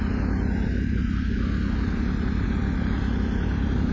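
A 2024 Yamaha Ténéré parallel-twin engine runs steadily through an aftermarket MIVV Dakar stainless-steel exhaust, giving a deep, even rumble with no revving.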